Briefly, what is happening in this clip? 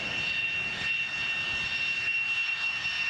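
Jet engines of Douglas A-4 Skyhawks running, a loud rush with a steady high whine.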